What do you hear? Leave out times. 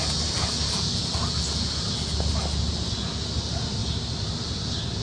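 Steady high-pitched chorus of insects in a garden, over a low steady hum.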